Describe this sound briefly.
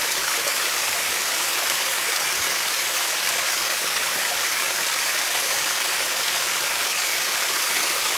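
Fast-flowing muddy river rushing past the bank: a steady, unbroken rush of water.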